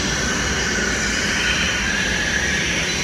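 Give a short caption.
Opening of a colour guard show's recorded soundtrack over the arena sound system: a loud, steady rushing drone with thin high held tones over it. It starts suddenly and swells slightly.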